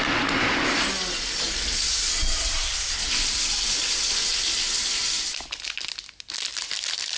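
Water poured from a plastic bottle into a pot, ending about half a second in, then a steady hiss, then a plastic bag crinkling in quick rustles near the end.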